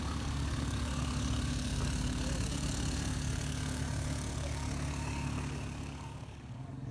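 Vehicle engines running steadily: a low engine drone with a wash of noise over it, easing off slightly near the end.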